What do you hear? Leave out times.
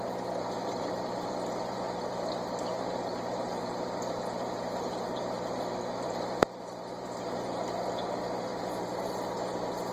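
Steady water-and-motor noise of running aquarium equipment.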